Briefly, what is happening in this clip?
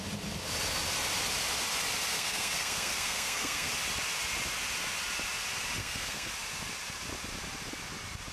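Fairchild J44 turbojet on a start attempt: a rising whine as it spools up.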